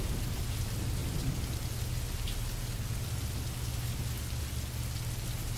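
Steady background bed: an even, rain-like hiss over a low, unchanging hum.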